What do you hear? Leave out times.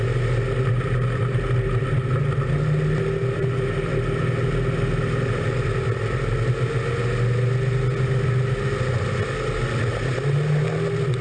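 Dirt-track race car's engine at race speed, heard from inside the cockpit: loud and continuous, its pitch rising and falling with the throttle, dipping briefly a few times.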